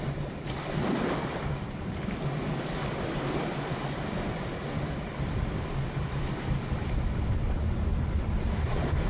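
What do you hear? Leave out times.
Sea waves washing onto the beach, swelling and easing several times.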